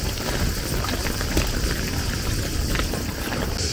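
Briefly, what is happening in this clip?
Wind buffeting a handheld camera's microphone: a steady low rumble with scattered faint clicks.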